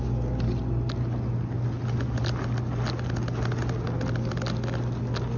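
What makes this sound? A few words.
plastic bag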